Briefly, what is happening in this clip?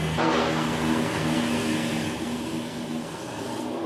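Scag Cheetah zero-turn mower's engine running under load while mowing grass.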